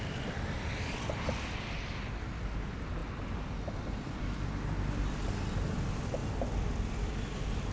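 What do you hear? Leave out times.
Heavy vehicles and traffic running, a steady engine rumble with vehicles swelling past now and then.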